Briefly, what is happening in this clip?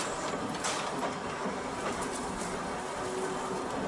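Volk's Electric Railway car running along the track, its electric motor humming steadily under the running noise.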